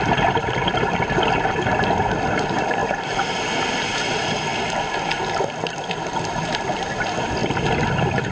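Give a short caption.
Underwater water noise heard through a camera housing: rushing and gurgling, with bubbling from scuba divers' exhaled air.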